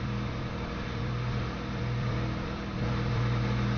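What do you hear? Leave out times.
Steady electrical hum with an even hiss over it, pulsing slightly in strength, from the workshop's electric melting equipment while the molten silver is poured.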